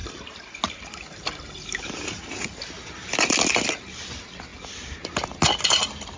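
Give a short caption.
Hard plastic toys being handled.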